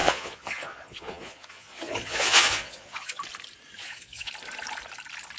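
Water sloshing and splashing as a gold sieve full of wet gravel is worked in a tub of water, with louder splashes at the start and about halfway through. Quieter trickling and dripping follow as the sieve is lifted out.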